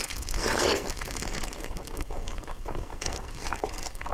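Close-miked eating of braised pork knuckle: irregular wet bites and gnawing at the sticky skin and meat, the loudest bite about a second in.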